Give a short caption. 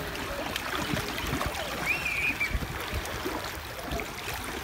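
Small waves lapping and splashing faintly against the rocks of a riprap shoreline.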